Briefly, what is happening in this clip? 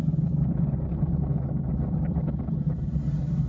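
Motorcycle riding at road speed: a steady low drone of engine and road noise.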